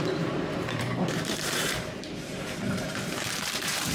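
Plastic packet of puffed rice cakes rustling and crinkling in several bursts as the rice cakes are taken out and laid on a plate; the rustling is loudest near the end.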